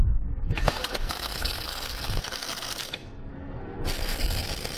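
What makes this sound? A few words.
MIG welder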